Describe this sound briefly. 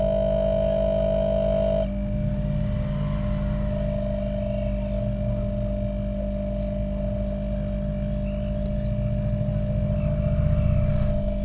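Hot air rework gun blowing with a steady hum while heating a phone board's metal shield to free it. The hum gets louder.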